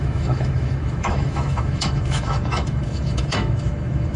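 Ratchet wrench clicking in short, uneven strokes as a 10 mm bolt on an AC line is worked loose, with one sharper click near the end.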